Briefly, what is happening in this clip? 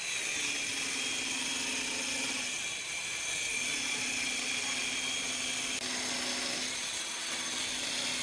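Handheld electric circular saw cutting lengthwise through a thick hardwood slab: the motor runs steadily under load as the blade rips the wood.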